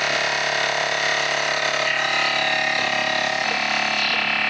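BikeMaster 12-volt portable air compressor running steadily as it pumps up a motorcycle's rear tyre, a loud, even buzzing drone whose tone changes slightly a little past halfway.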